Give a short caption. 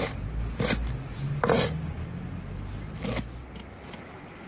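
Large kitchen knife chopping fresh green herbs on a wooden cutting board: irregular knocks of the blade against the board, about eight of them.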